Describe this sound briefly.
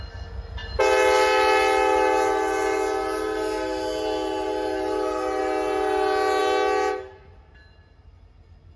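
Diesel freight locomotive's air horn blowing the grade-crossing signal: long, long, short, long. Under the horn the locomotives' engines rumble low, growing louder as the train closes in.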